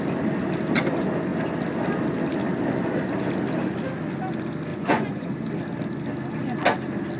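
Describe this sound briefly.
Ship's deck winch running steadily while it hoists a loaded pallet out of the water.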